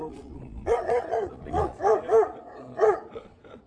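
A dog barking repeatedly in quick runs of short barks, two to three a second, with a brief pause near the start.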